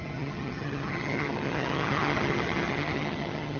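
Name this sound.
roller coaster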